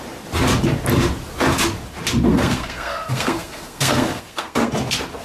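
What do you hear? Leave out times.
Irregular knocks and thumps of footsteps and timber being handled and set down inside a small wooden boat cabin.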